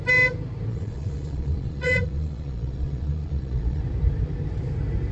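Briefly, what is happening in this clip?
Car driving, its road and engine rumble heard from inside the cabin, with short car-horn toots.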